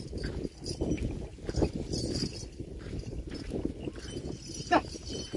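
A pair of bullocks drawing a cultivator through soft soil: plodding hooves and the implement scraping and rattling, with scattered knocks. A short pitched call, the farmer urging the bullocks on, comes near the end.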